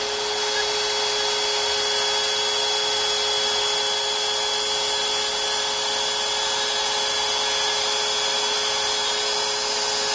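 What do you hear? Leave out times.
CNC router spindle running at a steady high whine while its small carving bit cuts a decorative relief into wood, with no change in pitch or level.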